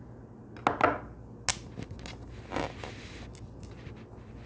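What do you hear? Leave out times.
A glass salad bowl and a plate are handled and slid on a stone countertop.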